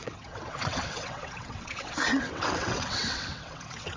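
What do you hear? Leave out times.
Inflatable dinghy being rowed across calm water: oars dipping and pulling with repeated small splashes, and water gurgling along the hull.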